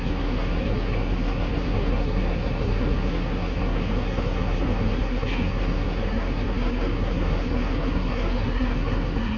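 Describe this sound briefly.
Mobile crane's diesel engine running steadily while it holds a steel silo section on the hook, a low drone.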